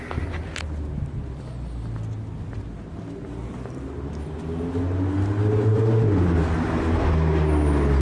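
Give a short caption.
A car engine running close by.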